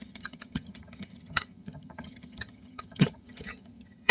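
Metal lid of a Funko Soda collectible can being worked off by hand: a run of small scattered metal clicks and scrapes, with louder sharp clicks near the end.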